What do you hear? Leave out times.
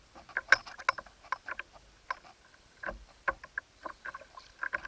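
Spinning reel clicking in irregular bursts while a heavy fish is played on a sharply bent rod.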